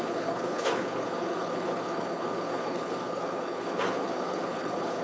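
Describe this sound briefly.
Steady, low room tone: an even hiss with a faint fixed hum.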